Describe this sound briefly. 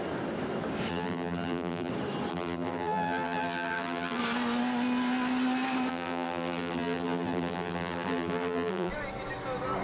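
Fiat Punto Abarth race car engine revving hard on track, its note climbing and dropping with gear changes.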